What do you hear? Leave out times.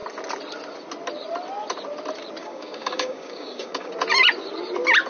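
Plastic spreader working body filler over a steel car panel: light scrapes and clicks throughout.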